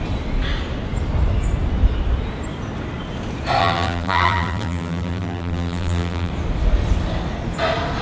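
Oropendolas calling at their hanging nest colony: two loud, harsh calls half a second apart about midway and another near the end, over short, high chirps.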